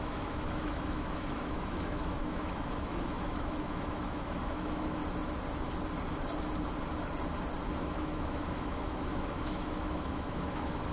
Boone, NC, USA - Outside Brick Stairwell
The sound of rain from the 3rd floor doorway of Coltrane Residence Hall with residents talking in the background